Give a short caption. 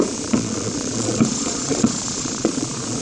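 Basketball bouncing on pavement.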